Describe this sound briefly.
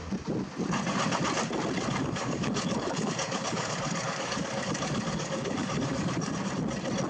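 Diesel engines of a hydraulic excavator and dump trucks running continuously as the excavator digs and loads dirt and rock.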